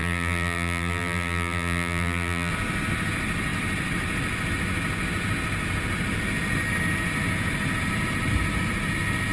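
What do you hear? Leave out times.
Helicopter in steady cruise flight, heard from inside the cabin: an unchanging drone of engine and rotor with a few steady tones running through it.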